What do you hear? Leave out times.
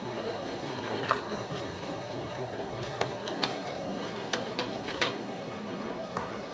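Mateer Burt AU404 roll-through glue wrap labeler running: a steady mechanical running noise from its belts and rollers, dotted with irregular clicks and clatters.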